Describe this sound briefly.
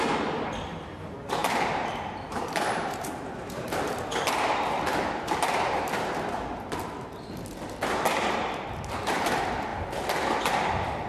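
Squash rally: a ball struck back and forth by rackets.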